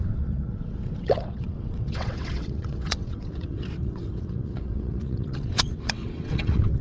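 Baitcasting reel being cranked to wind in a hooked fish, over water sloshing against the boat's side. A few sharp clicks come around the middle and near the end.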